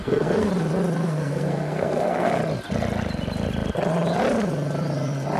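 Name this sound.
dog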